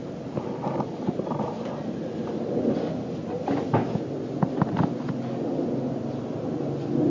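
Low, steady background rumble with a few short soft clicks and knocks around the middle.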